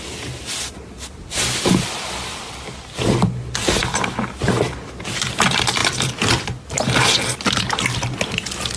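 Hands squishing and kneading slime in a plastic tub: wet squelches and many small popping clicks as air is pressed out. It starts with thick white fluffy slime, then clear yellow slime, where the pops become denser and louder.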